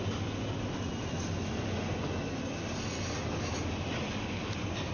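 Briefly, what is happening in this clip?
Covered hopper cars of a phosphate unit train rolling past, steel wheels clacking over rail joints in a steady, continuous rumble. Bursts of high-pitched wheel squeal come and go throughout.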